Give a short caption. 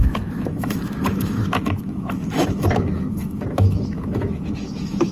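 Plastic parts of a Thetford Aqua Magic IV toilet's flush mechanism clicking and tapping as they are worked into place by hand.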